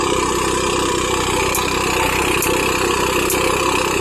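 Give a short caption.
Small engine-driven rice thresher running steadily while rice stalks are fed into its threshing drum.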